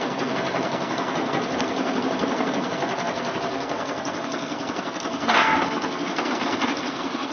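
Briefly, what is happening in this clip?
Homemade bandsaw mill's 13 HP gasoline engine running steadily, with a few sharp knocks as a log is handled on the steel frame.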